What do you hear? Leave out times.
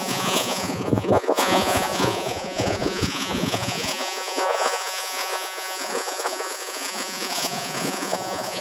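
Skiing or snowboarding downhill: edges scraping and hissing over packed snow, swelling and easing with the turns, with wind rushing on the microphone.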